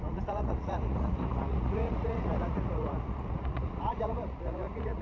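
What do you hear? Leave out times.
Wind rushing over the camera microphone in tandem paraglider flight: a loud, steady rumble that swells and eases, with muffled voices faintly underneath.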